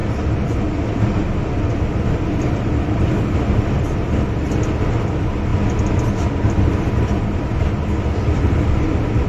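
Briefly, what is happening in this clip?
Cabin noise inside an MTR M-Train running through a tunnel: a loud, steady rumble of wheels and running gear with a thin steady tone above it.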